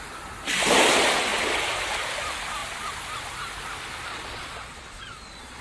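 Ocean surf: a wave breaks about half a second in and its wash slowly fades away over the following seconds.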